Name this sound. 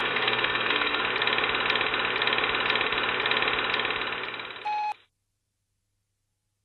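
machine clatter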